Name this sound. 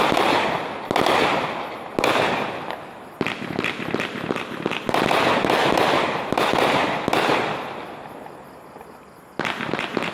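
firework cake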